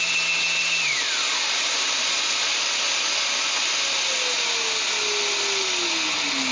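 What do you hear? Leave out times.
A cordless Festool random-orbital sander whines, spinning free, while a Festool CT 26 dust extractor runs on its hose with a loud, steady rush of suction.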